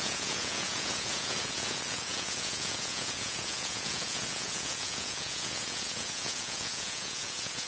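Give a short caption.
CNC milling machine cutting with an end mill on a trochoidal toolpath, almost covered by a steady loud hiss from the nozzle blowing at the cutter.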